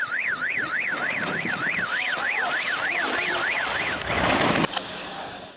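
Reversed audio: a car alarm warbling up and down about three times a second, then the explosive demolition of a tower played backwards, swelling into a loud rush that cuts off suddenly about five seconds in.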